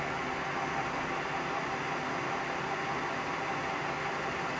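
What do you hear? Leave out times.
Metal lathe spinning up, running steadily while a cutting tool turns down a steel bar.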